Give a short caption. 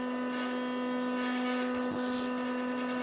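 Steady electric hum with a stack of evenly spaced overtones, unchanging throughout.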